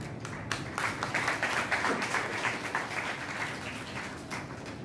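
Audience applauding. The applause starts about a second in and dies away near the end.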